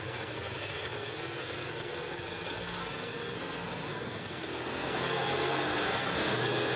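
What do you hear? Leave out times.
A field of dirt late model race cars with V8 engines running hard around a dirt oval.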